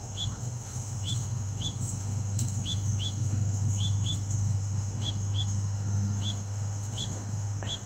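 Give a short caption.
A steady, high insect chorus.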